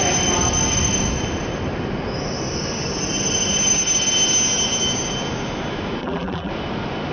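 E7 series Shinkansen train pulling slowly into the platform as it brakes to a stop, with a rumble and a high-pitched squeal that shifts pitch partway through. The squeal fades about two-thirds of the way in, leaving a quieter steady hum.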